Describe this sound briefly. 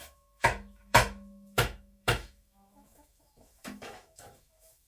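Rustling and scratching in the grass lining of a hen's wooden nest box.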